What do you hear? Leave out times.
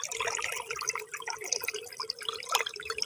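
Shallow water trickling and dripping over rocks and gravel.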